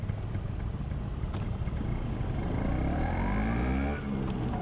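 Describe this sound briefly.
Vintage Vespa Sprint 150 two-stroke scooter engine running on the road.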